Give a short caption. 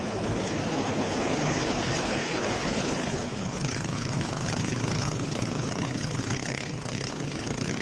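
Racing go-kart engines running at race pace on a dirt track, a loud, steady engine drone with no letup.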